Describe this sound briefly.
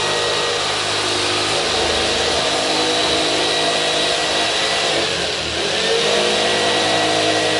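Corded Skil jigsaw cutting through the plastic top of a 55-gallon drum, its motor running steadily.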